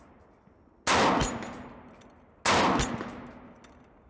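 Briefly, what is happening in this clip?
Semi-automatic rifle shots from a PSA AR-47 with a 10.5-inch barrel firing 7.62x39 Wolf steel-case ammunition.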